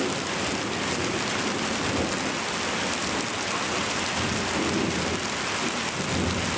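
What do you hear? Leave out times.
Thunderstorm: steady rain falling with thunder rumbling through it, swelling a few times.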